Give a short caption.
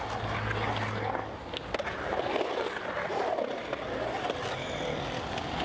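Skateboard wheels rolling and carving across a concrete bowl, a steady rolling roar that rises and falls in pitch with the rider's speed.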